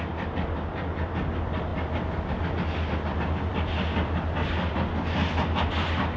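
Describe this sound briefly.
Baldwin-built 2-6-2 steam locomotive No. 12 working steam toward the listener, its exhaust beating in a quick, even rhythm that grows steadily louder as it approaches.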